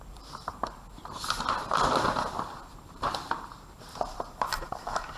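Handling noise: rustling, loudest about one and a half seconds in, with a scatter of sharp clicks and taps.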